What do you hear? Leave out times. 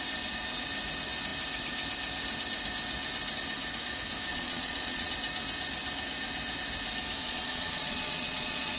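Eberspacher D9W diesel hydronic heater running.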